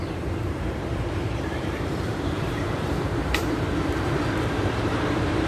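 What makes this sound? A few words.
rumble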